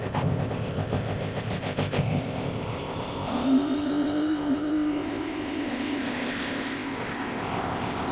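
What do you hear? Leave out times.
Pro Stock pulling tractor's turbocharged diesel engine running hard under load against the sled.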